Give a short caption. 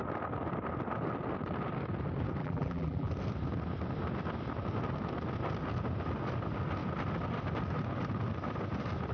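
Steady road and engine noise of a moving vehicle, with wind buffeting the microphone and a faint steady whine running through it.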